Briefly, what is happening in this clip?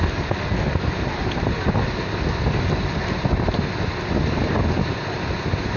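Wind buffeting a mobile phone's microphone over choppy river water: a loud, rushing noise that gusts up and down, with no steady engine tone standing out.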